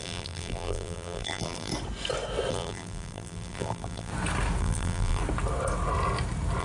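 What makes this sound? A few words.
cutlery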